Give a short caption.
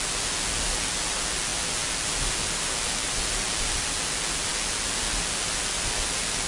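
Steady hiss of recording static, strongest in the high frequencies, with a few brief faint thumps.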